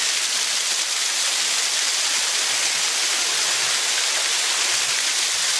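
A small waterfall pouring onto rock close by: a steady, loud hiss of falling and splashing water.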